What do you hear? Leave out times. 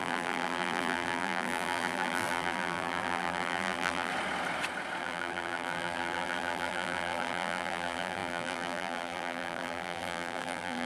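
DSB IC3 diesel multiple unit pulling away under power, its diesel engines running loud and steady.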